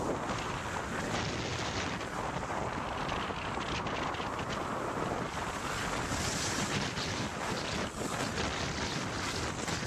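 Wind buffeting the microphone of a camera carried by a skier moving downhill: a steady, heavy rushing noise with strong low rumble, with a couple of sharp knocks near the end.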